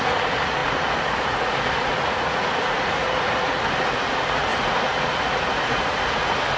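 Shantui DH17 crawler bulldozer working through dirt: its diesel engine runs steadily under load while its steel tracks clatter as it moves.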